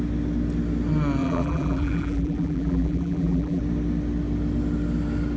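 Steady hum of running machinery with a constant low tone, and a brief muffled voice about a second in.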